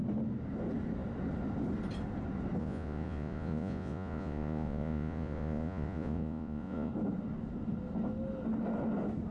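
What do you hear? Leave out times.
A train running along the rails, its wheels clicking over rail joints.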